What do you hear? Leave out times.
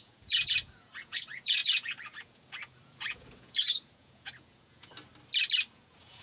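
A flock of budgerigars chirping and chattering.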